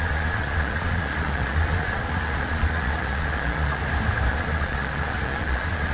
Lithuania, Pakalniai dam explored
4 tracks: 2 omnis and 2 hydros on the dam
10 July 2017, 12:25